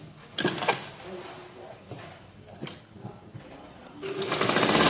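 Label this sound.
sewing machine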